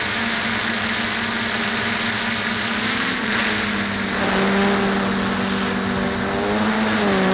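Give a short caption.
DJI F450 quadcopter's four electric motors and propellers buzzing steadily, recorded on board the craft.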